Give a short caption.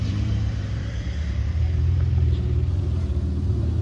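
Ferrari 488 Pista's twin-turbo V8 rumbling at low revs as the car moves slowly through traffic, a steady deep drone.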